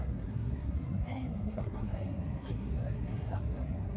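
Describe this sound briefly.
Steady low rumble inside an airliner's cabin as the plane rolls along the runway, with passengers' voices chattering throughout.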